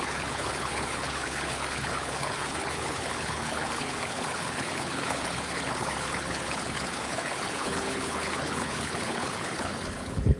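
Small mountain brook splashing and trickling over rocks: a steady, even rush of water. It cuts off just before the end, where a few low thumps begin.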